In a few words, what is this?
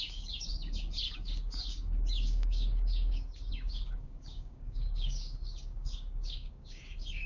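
bird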